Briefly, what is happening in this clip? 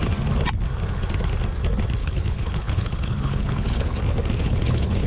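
Wind buffeting the microphone of a moving e-bike riding a dirt forest trail, over the rumble of its tyres on the ground, with scattered sharp knocks and rattles from bumps.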